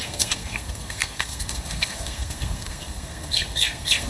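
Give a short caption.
Small plastic toy parts clicking and snapping as they are fitted together by hand, with a small screwdriver turning screws into the plastic body; a couple of the clicks are sharp and loud.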